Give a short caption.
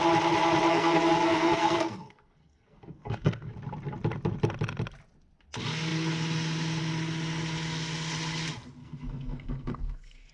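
Stick blender running in cold process soap batter in a plastic jug, mixing in mica colourant, in two runs.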